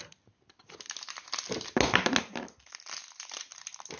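Plastic toy packaging crinkling and crackling as it is handled and unwrapped, after a brief lull about half a second in, loudest around two seconds in.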